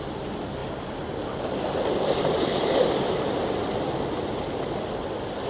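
Steady wind and sea noise with a low rumble, swelling briefly about two seconds in. No pile hammer blows are heard.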